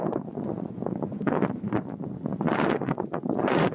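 Sandstorm wind gusting hard over the microphone, loud and unsteady, with the strongest gusts coming in surges about three quarters of the way through and near the end.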